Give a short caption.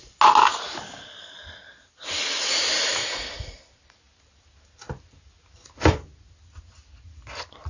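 Hand work on a Sony speaker being taken apart.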